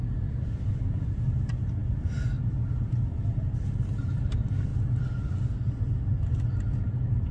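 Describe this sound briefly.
A steady low rumble, with a few faint ticks.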